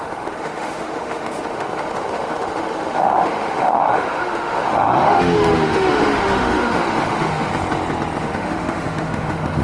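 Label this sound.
moped engine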